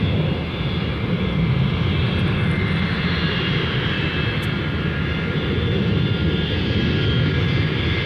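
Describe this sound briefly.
Aircraft engines running steadily: a low rumble under a whine of several high tones that drift slightly in pitch, swelling a little a few times.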